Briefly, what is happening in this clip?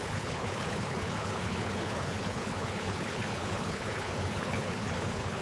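Fast stream rushing and churning over rocks in a steady, loud whitewater roar.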